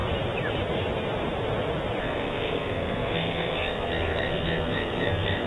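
Steady outdoor background hiss and rumble, with a bird calling a rapid series of short repeated notes, about three to four a second, starting about halfway through.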